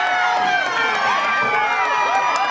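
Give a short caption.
Trackside crowd cheering and shouting for runners finishing a 1600 m race, many voices overlapping without a break.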